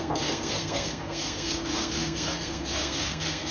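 Large flat hake brush swishing over watercolour paper in quick back-and-forth strokes, about four a second, spreading clear water across the sheet to wet it before painting.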